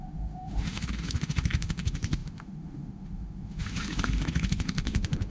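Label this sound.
bird bathing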